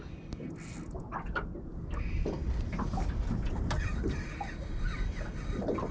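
Low rumble of wind buffeting the microphone, building about one and a half seconds in, with scattered small clicks and knocks.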